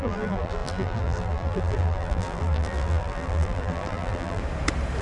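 Steady low outdoor rumble with faint, distant voices now and then, and two sharp taps, the second louder, about half a second in and near the end.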